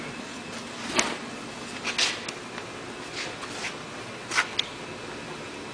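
Scattered, irregular light clicks and knocks from hands working the paper feeder of a Toko 4750 offset press, about six in all, over a faint steady hum.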